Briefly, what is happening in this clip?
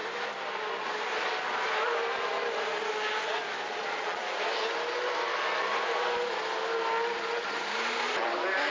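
Several rallycross buggy engines racing together, their overlapping notes revving up and down through a corner.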